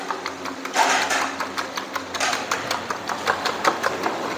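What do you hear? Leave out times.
Rapid, irregular clatter of a metal spatula striking and scraping a wok while stir-frying fried rice, over a steady background hum.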